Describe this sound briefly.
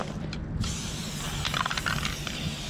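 Aerosol spray paint can being sprayed in short hisses.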